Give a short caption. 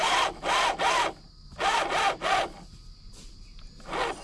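Traxxas TRX4 RC crawler's electric motor and drivetrain whining and grinding in a series of short throttle bursts, each rising and falling in pitch. This is the sudden loudness the owner is puzzling over.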